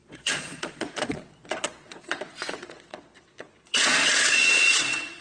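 Clicks and knocks as a Torx socket is fitted onto a torque converter bolt, then a cordless impact wrench hammering for about a second, loosening the Torx 50 bolt.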